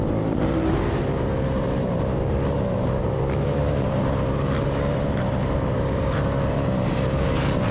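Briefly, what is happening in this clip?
Quad (ATV) engine running under the rider at street speed, its pitch rising and falling with the throttle, mixed with other dirt bike and quad engines in a pack around it and a steady rush of wind noise.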